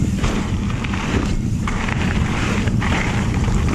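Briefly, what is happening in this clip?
Mountain bike riding fast down a gravel singletrack.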